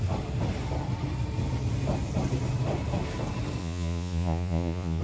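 A Hanshin 5700-series electric commuter train running along a station platform: a steady low rumble of wheels on rail with repeated clicks as the wheels cross the rail joints.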